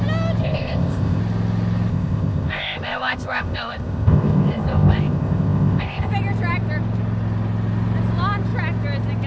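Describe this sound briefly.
Engine of a small farm tractor running steadily as it drives along.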